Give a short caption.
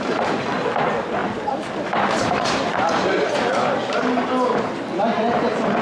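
Boxing bout at ringside: voices and shouts from the crowd and corners, with many sharp slaps and thuds of gloves landing and boxers' shoes on the ring canvas.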